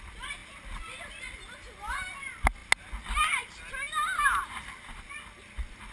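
Children's high voices shouting and squealing while bouncing on an inflatable bouncy castle, with two sharp knocks a bit under three seconds in and low thuds from the bouncing.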